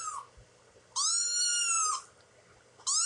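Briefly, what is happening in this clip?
Ginger kitten meowing.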